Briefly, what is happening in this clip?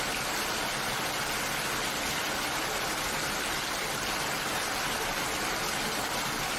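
Steady rainfall.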